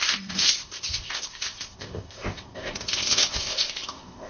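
Plastic wrapper of a Knoppers wafer bar being torn open and crinkled by hand, in a run of crackly bursts, loudest about a second in and again at about three and a half seconds.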